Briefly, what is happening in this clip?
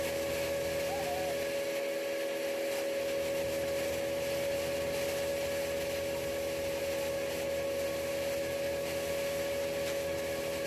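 Wood chipper's engine running steadily at a constant speed, a loud, unchanging drone with a strong hum.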